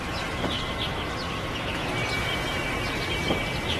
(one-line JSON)
{"title": "雲林縣水林鄉蕃薯村 - Penthouse platform", "date": "2014-02-01 07:32:00", "description": "On the Penthouse platform, Neighbor's voice, Birdsong sound, Chicken sounds, The sound of firecrackers, Motorcycle sound, Zoom H6 M/S", "latitude": "23.54", "longitude": "120.22", "timezone": "Asia/Taipei"}